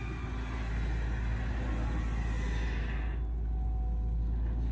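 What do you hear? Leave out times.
Diesel engine of a Volvo EC210DL long-reach excavator running under load as it digs and swings, a steady low rumble.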